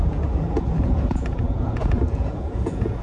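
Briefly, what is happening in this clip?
A vehicle on the move: a steady low rumble of engine and road, with scattered sharp clicks and rattles.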